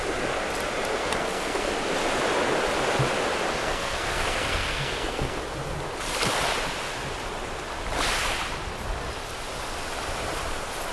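Sea waves washing onto a beach: a steady rushing hiss, with two louder waves breaking about six and eight seconds in.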